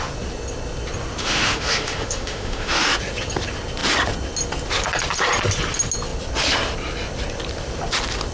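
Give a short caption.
Dogs moving about in deep snow, making a string of short, breathy, crunching noises.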